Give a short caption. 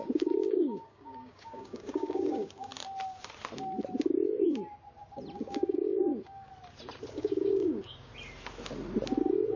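Rock pigeon cooing.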